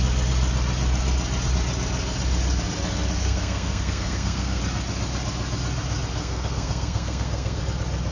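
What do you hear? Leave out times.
Rover P6 3500's 3.5-litre aluminium V8, derived from a Buick engine, running as the car moves off. The low engine note is steady.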